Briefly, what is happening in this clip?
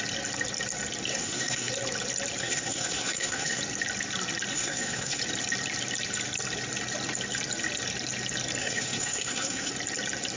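Aquarium water bubbling and trickling steadily from an air stone and filter, a continuous fizzing splash with a faint low hum underneath.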